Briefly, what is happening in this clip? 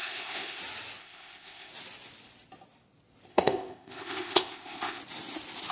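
Knocks and clicks of a new Instant Pot's lid and parts being handled.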